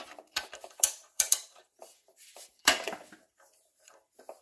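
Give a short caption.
Metal clicks and clanks of a ratchet and spark plug socket being fitted and worked to loosen and remove the spark plug from a Honda EZ2500 generator engine.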